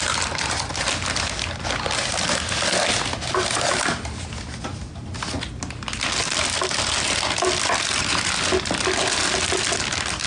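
Brown paper packaging and clear plastic bags crinkling and rustling as they are handled, with a quieter pause about halfway through and a few sharper crinkles around it.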